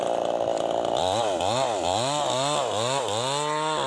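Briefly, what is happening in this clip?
New West 588 two-stroke chainsaw running at high revs and bucking a teak log.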